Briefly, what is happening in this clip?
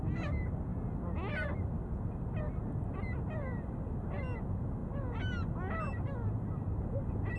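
Geese honking, many short calls one after another all through.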